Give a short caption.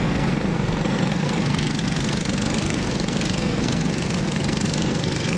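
Briggs & Stratton LO206 single-cylinder four-stroke kart engines running steadily in a tight pack, heard from onboard one kart, with no big changes in revs.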